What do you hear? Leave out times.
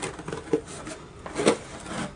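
A cardboard shipping box being handled and its packing tape cut with a knife: irregular scrapes and rustles.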